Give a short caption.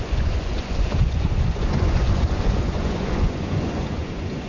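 Gusty wind from an approaching storm buffeting the microphone.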